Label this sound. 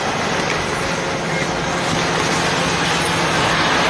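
vehicle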